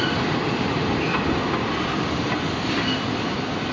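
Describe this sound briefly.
A Hanshin red-bodied express train passes close by with loud wheel and track noise. This cuts to a Japanese level-crossing warning bell ringing in a steady, even repeating pattern.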